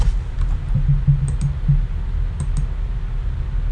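A few scattered, sharp clicks of a computer keyboard and mouse, over a steady low hum.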